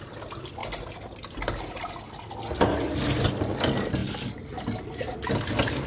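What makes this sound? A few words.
water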